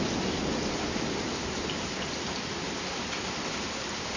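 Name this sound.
thunderstorm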